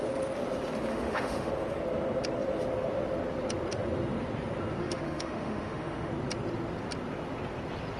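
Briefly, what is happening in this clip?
Steam locomotive whistle sounding one long chord of several notes.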